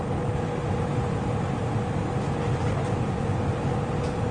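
Steady machine hum with a constant pitched drone over a rushing noise, unchanging throughout, with a few faint light ticks in the second half.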